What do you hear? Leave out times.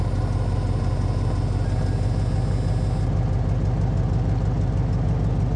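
A pickup truck's door slams shut.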